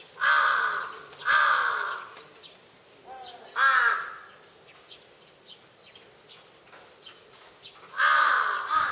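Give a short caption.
Crows calling in repeated short bouts of harsh caws.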